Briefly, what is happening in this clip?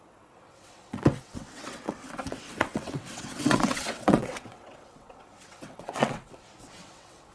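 Cardboard box and packaging being handled as a hard carrying case is lifted out. There are scrapes, rustles and several sharp knocks in irregular bursts, starting after a short quiet moment.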